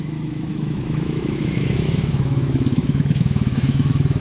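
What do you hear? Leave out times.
A motorcycle engine running close by as it passes.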